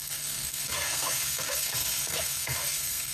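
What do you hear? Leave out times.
Water spinach sizzling as it is stir-fried, with a steady frying hiss.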